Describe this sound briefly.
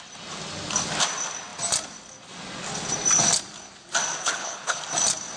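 Self-adhesive labeling machine running, with a steady clatter of sharp clicks and knocks.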